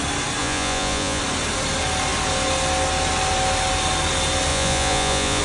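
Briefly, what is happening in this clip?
XCMG water tanker truck spraying water onto the pavement: a steady hiss of spray over the truck's running engine, with a few steady hum tones and no change in level.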